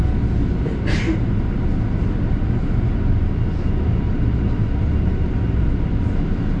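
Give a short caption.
Interior of a London double-decker bus on the move: steady low engine and road rumble throughout.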